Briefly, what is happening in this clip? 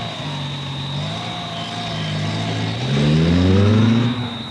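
Small car engine starting and pulling away, the engine note rising in pitch in a few steps as it accelerates.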